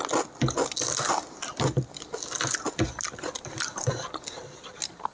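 Close-miked chewing of a mouthful of rice, egg curry and papad: irregular wet mouth clicks and a few crisp crunches.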